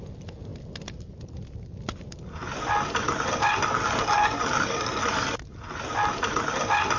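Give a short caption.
Coffee beans clicking as they are tipped into the hopper of a rusty hand-cranked iron coffee mill.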